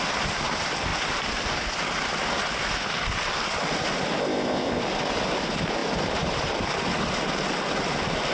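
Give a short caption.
Skis running fast over groomed snow with wind on the microphone: a steady rushing hiss.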